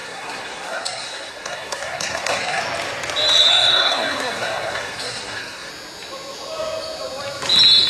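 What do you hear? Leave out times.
Indoor volleyball play in a large gym: the ball being struck and bouncing on the wooden floor a few times, amid players' shouted calls, all echoing in the hall.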